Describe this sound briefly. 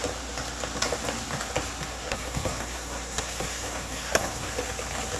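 Spoon stirring sugar and baking soda into a little water in a small plastic cup to dissolve them: faint, irregular light clicks and gritty scraping.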